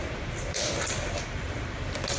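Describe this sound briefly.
Irregular sharp clicks and knocks, about eight in all.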